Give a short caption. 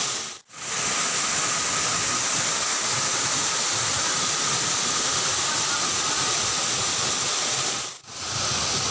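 Water rushing over rocks at a small rocky cascade and a waterfall, a loud, steady hiss of falling water, cut off sharply for an instant several times.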